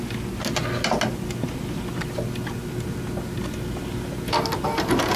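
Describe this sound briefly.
Sewing machine in use.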